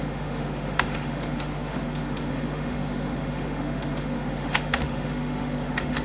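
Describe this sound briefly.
Computer mouse buttons and keyboard keys clicking at irregular intervals, often in quick pairs, over a steady low electrical hum.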